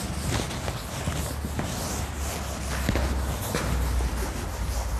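Blackboard duster being rubbed across a chalkboard in repeated wiping strokes, erasing chalk writing, with a single sharp knock about three seconds in.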